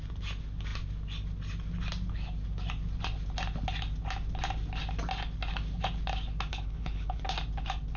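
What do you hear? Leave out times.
Threaded T68 bottom bracket being unscrewed by hand.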